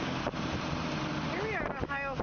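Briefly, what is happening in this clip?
A 1934 Packard driving on the road, heard from inside the cabin.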